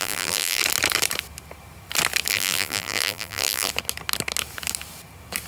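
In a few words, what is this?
plastic bag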